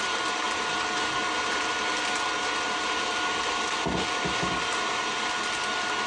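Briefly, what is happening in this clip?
KitchenAid tilt-head stand mixer running steadily, its beater whipping butter in a stainless steel bowl, with a steady motor whine.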